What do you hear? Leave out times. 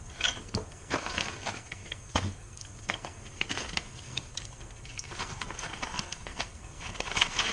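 Hands handling plastic and cardboard packaging and accessories.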